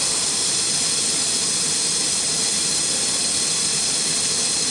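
A steady, loud rushing hiss, strongest high up and unchanging throughout.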